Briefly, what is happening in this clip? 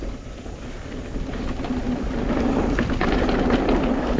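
Bicycle on the move: steady tyre and road noise with scattered rattles and knocks.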